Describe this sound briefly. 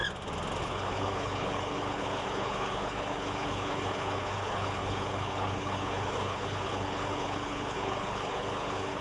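Troy-Bilt Pony riding mower's replacement engine running steadily. Its note changes a few times.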